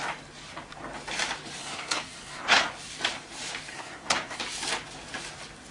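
Sheets of paper rustling and crinkling as they are handled and turned, in a string of short, separate rustles; the loudest comes about two and a half seconds in.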